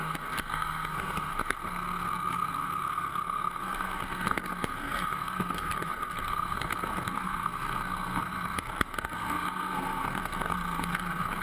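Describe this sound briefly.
Dirt bike engine running steadily under way on a rough trail, heard close from a camera mounted on the bike, with frequent small knocks and rattles.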